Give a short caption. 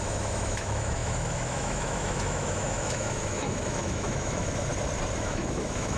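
Diesel work locomotive's engine running steadily as it moves slowly along the track coupled to a set of new R211 subway cars, with a low rumble from the engine and rolling stock and a thin steady high whine over it.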